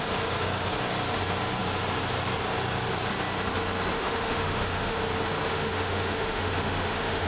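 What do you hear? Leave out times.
Sealine SC29 motor cruiser under way at speed: engine running steadily with a constant hum, mixed with rushing water and wind noise, heard from inside at the helm.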